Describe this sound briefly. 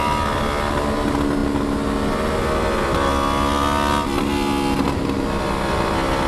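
Straight-piped 2019 Yamaha R3's 321 cc parallel-twin engine running under way, exhaust open after the headers and mid pipe with no muffler, its pitch rising and dropping several times with throttle and gear changes.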